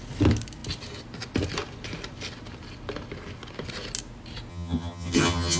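A hand rummaging inside a plastic tub of Herbalife shake powder, with a plastic measuring scoop scraping, rustling and knocking against the tub's sides. There is a sharper knock near the end.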